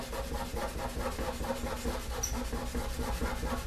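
Coarse steel wool scrubbed back and forth over the painted metal of an old toolbox: a steady, rhythmic scratchy rubbing as the pad strips off paint and grime.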